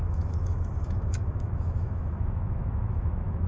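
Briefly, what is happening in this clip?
Steady low rumble.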